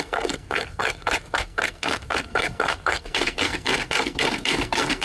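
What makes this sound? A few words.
clicking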